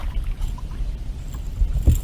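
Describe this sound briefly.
Low, steady rumble of wind on the microphone and water lapping against a boat's hull.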